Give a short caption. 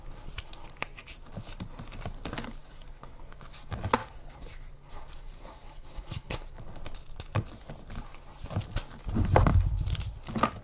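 Purple reformed gym chalk crunching and crumbling in the hands: chunks and powder sifted through the fingers and dropped onto a pile, giving many sharp crackles and clicks, with a few heavier dull thuds as larger pieces fall or are crushed.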